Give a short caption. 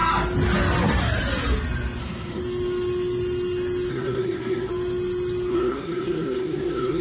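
Haas Mini Mill CNC vertical machining center running, with a steady electric hum and whine from its axis drives as the machine is sent to its home position.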